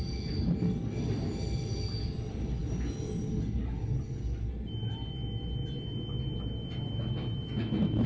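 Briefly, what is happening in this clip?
Ride noise inside a 2008 Stadler GTW diesel-electric railcar running along the track: a heavy, steady low rumble.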